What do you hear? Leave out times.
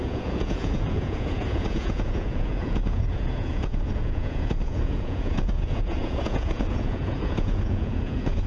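Double-stack container freight cars rolling past close by: a steady, loud rumble of steel wheels on the rails, with a constant clicking as the wheels cross rail joints.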